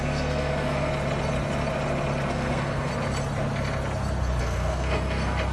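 Propane-powered Yale forklift's engine running steadily as the forklift drives.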